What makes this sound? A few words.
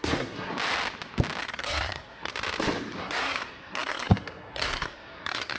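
fireworks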